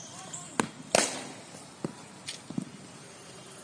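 Cricket ball and bat knocks during net practice: two sharp cracks close together about a second in, the second the loudest, then a few fainter knocks.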